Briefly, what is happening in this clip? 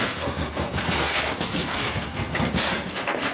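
Table football being played hard: a continual irregular clatter of the ball striking the little rod-mounted players and the table walls, and of the rods knocking and sliding in their bearings, with more tables clattering around it.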